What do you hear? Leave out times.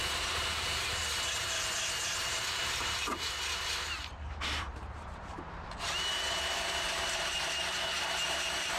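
Einhell cordless drill spinning a wire-brush attachment against rusty engine-bay steel, scrubbing off surface rust. The motor's high whine comes in several runs with short pauses between them, over a continuous scratchy grinding.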